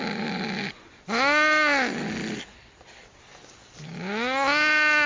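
Two domestic cats yowling during a fight: long drawn-out wails, each rising and then falling in pitch. The first is already under way and fades about half a second in, and two more follow.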